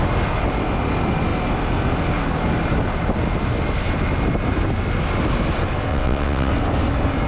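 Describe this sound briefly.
Yamaha M-Slaz motorcycle's single-cylinder engine running steadily under way, with wind and road noise on the action camera's microphone.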